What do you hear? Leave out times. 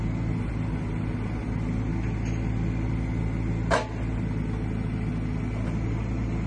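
Doosan DX10Z micro excavator's diesel engine running steadily while the boom and bucket are worked hydraulically, with a few sharp knocks as the arm moves.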